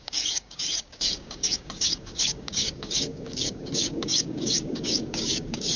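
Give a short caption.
A steel knife blade being stroked along a wet 400-grit water stone, a faint scraping. First come a few long, slow strokes.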